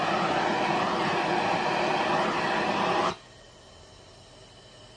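Handheld propane torch burning with a steady hissing flame, shut off suddenly about three seconds in.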